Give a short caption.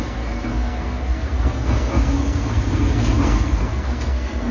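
Interior of a moving Flexity Outlook low-floor streetcar.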